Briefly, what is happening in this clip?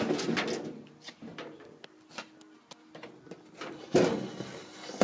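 Hard plastic access panel of a microwave being handled and fitted against its casing.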